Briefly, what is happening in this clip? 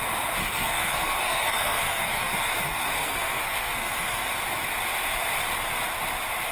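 Steady rushing wind noise on a bike-mounted GoPro microphone as a bicycle rides along a road.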